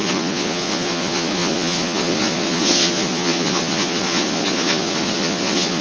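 Steady room hum with faint, scattered small scratches and taps, like light handling or writing.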